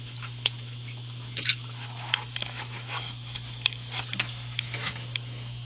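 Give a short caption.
Steady low electrical hum with a faint high whine, broken by scattered sharp clicks and rustles.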